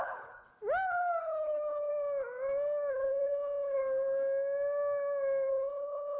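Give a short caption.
Beagle baying at her own reflection.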